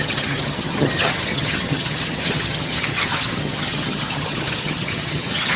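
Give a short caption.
Steady wind on the microphone and sea noise on an outrigger boat's deck, with a few short splashes and knocks as fish are handled in a basin of water.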